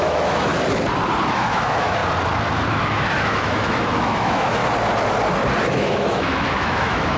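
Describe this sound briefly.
Heavy motorway traffic passing close by: lorries and cars going past one after another, with tyre noise and diesel engines rising and falling as each one passes.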